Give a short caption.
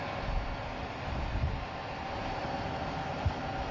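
Steady machinery hum with several high, steady whining tones, over an irregular low rumble.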